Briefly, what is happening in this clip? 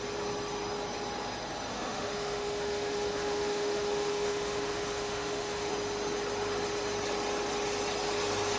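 Five-layer cast stretch film production line running: a steady drone of electric motors, rollers and blowers.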